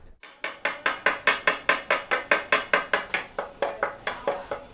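Rapid, even tapping, about six taps a second, on a chocolate Easter egg mould held upside down over a bowl of melted chocolate, knocking out the excess chocolate.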